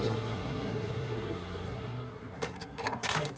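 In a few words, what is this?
metal gate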